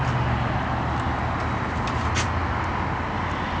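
Steady low hum of an idling vehicle engine, with a few faint small ticks from fingers picking at the adhesive backing on the cover's snaps.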